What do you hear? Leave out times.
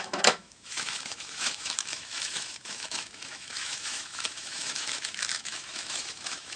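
Scissors cutting through the tape on a paper wrapping.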